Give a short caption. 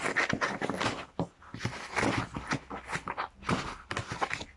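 Cardboard mailer being opened and handled by hand, with crinkling and rustling paper as a packing slip is pulled out.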